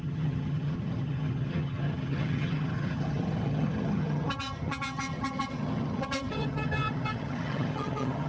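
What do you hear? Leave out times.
Heavy lorries driving past in a slow line, their diesel engines running, with an engine note that rises and drops.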